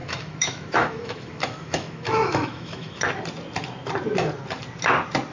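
Metal wire whisk clinking and tapping against a glass bowl while mashing soaked bread, in irregular clicks about two a second.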